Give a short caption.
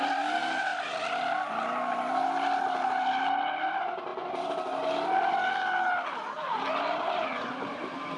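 Two drift cars sliding in tandem: high-revving engines rising and falling in pitch with the throttle, over the squeal of tyres sliding on tarmac.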